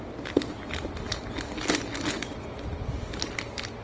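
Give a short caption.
A leather handbag being handled: small clicks and taps from its metal strap fittings and lock hardware.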